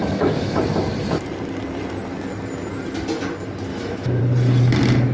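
Restaurant kitchen work sounds: light clicks and clatter of cookware, then a steady low hum that starts a little past the middle, and one loud sharp knock about two-thirds through.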